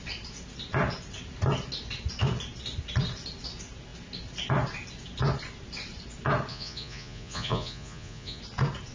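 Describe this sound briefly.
Kitchen knife slicing garlic cloves on a plastic cutting board.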